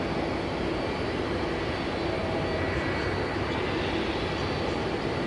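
Jet airliner's engines running as it taxis: a steady rumble with a faint high whine.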